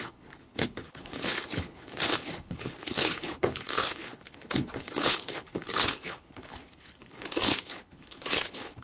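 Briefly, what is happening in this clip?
Hands squeezing and kneading green slime.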